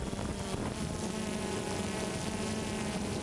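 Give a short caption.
Quadcopter drone's electric motors and propellers buzzing steadily, heard from its onboard camera, with wind rushing over the microphone. The pitch shifts up and down several times as the motors change speed while the drone manoeuvres and drops lower.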